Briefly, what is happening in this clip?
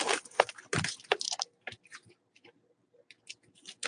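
Trading-card packaging being handled.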